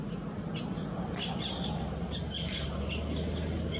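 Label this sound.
animal calls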